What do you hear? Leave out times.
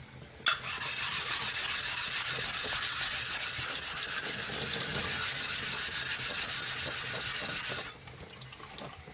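Tap water running into a utility sink.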